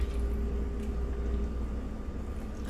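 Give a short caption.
Water being poured into a baking pan over floured chicken and vegetables, a steady pour with some soft splashing, to make the pan gravy.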